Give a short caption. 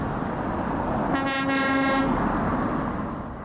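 Heavy diesel trucks passing on a road.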